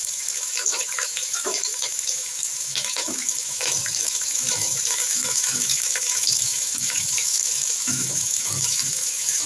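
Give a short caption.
Sliced red onions sizzling in hot cooking oil in a pan, a steady hiss, with scattered clicks and scrapes from a spatula stirring them.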